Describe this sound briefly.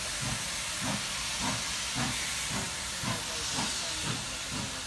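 NSWGR 36 class 4-6-0 steam locomotive 3642 pulling away: a loud hiss of steam from its cylinder drain cocks.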